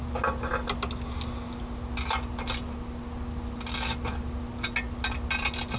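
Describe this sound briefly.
Metal hand tools clinking and clicking against engine parts while bolts are worked loose on a DT466 diesel engine.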